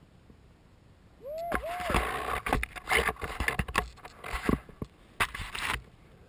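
Camera handling noise: a cluster of knocks, scrapes and rustling lasting about four seconds as the camera is tipped down toward the snow and back, with two short swooping tones near the start.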